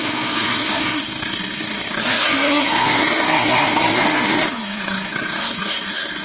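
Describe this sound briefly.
Small nitro engine of a radio-controlled monster truck revving up and down again and again, its high whine rising and falling as the throttle opens and closes.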